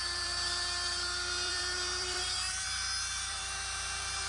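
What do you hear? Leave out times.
Oscillating multi-tool running steadily, its blade cutting into the rubber tread lugs of a tractor turf tire. The motor's whine holds one pitch, wavering slightly now and then as the blade bites.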